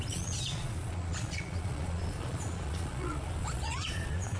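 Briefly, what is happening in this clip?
Scattered short, high animal chirps and squeaks, several rising quickly in pitch.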